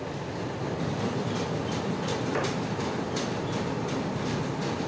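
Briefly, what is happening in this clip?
Borewell service truck with its pipe reel: a steady machine noise with light, irregular clicks and knocks running under it.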